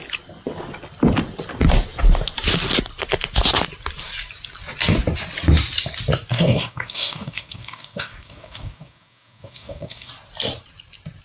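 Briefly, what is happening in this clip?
A dog chewing and licking.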